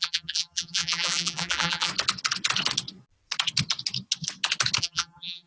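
Rapid typing on a computer keyboard, in two quick runs of keystrokes with a short pause a little after the halfway point.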